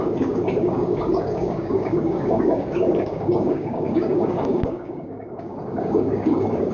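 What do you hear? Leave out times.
Steady bubbling and gurgling of aquarium water.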